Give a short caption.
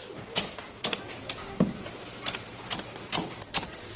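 Chopping on a cutting board.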